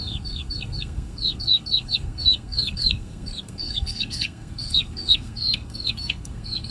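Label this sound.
chicken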